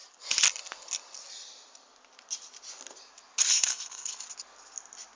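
Folded paper triangle units of a 3D origami model rustling and crinkling as they are pushed into place by hand, with two sharper, louder rustles, one under half a second in and one about three and a half seconds in.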